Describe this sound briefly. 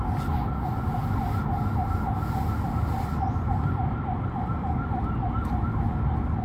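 A steady two-tone warbling whine, siren-like.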